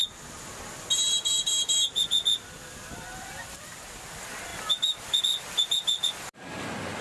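Surf rushing and breaking on a beach, with a shrill whistle blown over it. There is one long blast about a second in, three quick blasts after it, and a string of about seven short blasts near the end.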